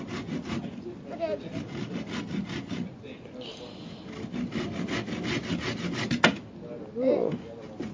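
A small hand saw cutting through a thin dead branch in quick back-and-forth strokes. A single sharp knock about two-thirds of the way through is the loudest moment.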